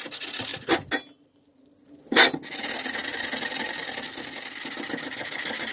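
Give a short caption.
Abrasive sanding or scrubbing on rusty metal: a rough rasping in long passes broken by short pauses.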